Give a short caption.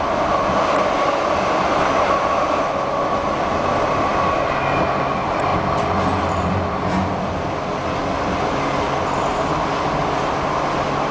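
1977 Siemens-DüWag U2 light-rail car running at speed, heard from inside the car: a steady rumble of wheels on rail with a couple of held humming tones.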